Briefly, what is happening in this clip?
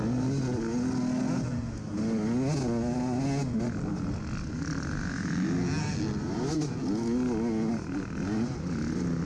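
Dirt bike engine running on a trail ride, heard from the bike itself, revving up and dropping back again and again as the rider works the throttle and gears.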